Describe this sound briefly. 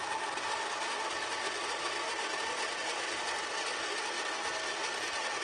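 Harbor Freight mini metal lathe taking a turning pass on a steel bar under auto feed: the spindle, change gears and leadscrew running while the tool cuts, a steady whirring noise with a faint whine.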